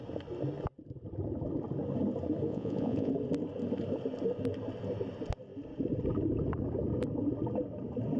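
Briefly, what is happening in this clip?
Underwater ambience: a steady bubbling, gurgling water noise with scattered faint clicks.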